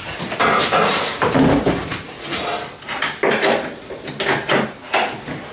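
Irregular knocks and rustles of handling: a corded drill and its cable being moved about and set down on a wooden worktable, and the drill's plug being fitted into the power socket on the vacuum cleaner's head. The vacuum is not running.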